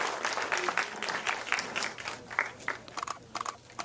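Cinema audience applauding, the clapping thinning and dying away into scattered single claps toward the end.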